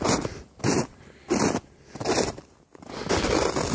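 Footsteps crunching on hard-packed, crusted snow: about four steps at roughly one every two-thirds of a second, then a longer crunching scuff near the end.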